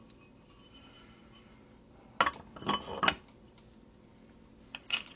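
Aluminium bait-mold plates clinking and knocking against each other and the bench as they are handled: a quick cluster of strokes about two seconds in, and two more near the end.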